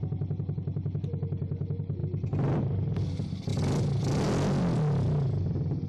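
Yamaha Crypton R motorcycle's single-cylinder four-stroke engine idling with an even, pulsing beat, blipped briefly about two and a half seconds in, then revved for about two seconds before dropping back to idle.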